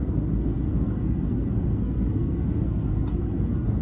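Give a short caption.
Steady low rumble of a Boeing 737-700 in flight, engine and airflow noise heard from inside the cabin, with a faint steady whine above it.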